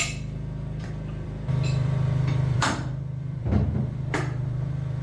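An engine idling steadily, a little louder from about two seconds in, with three sharp clacks and one dull low knock over it.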